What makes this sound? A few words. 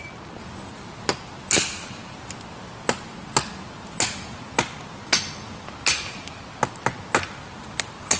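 wood chopping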